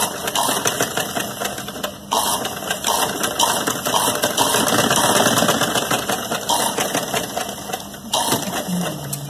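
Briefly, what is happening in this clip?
Sewing machine stitching a seam through cloth in long runs of rapid needle strokes.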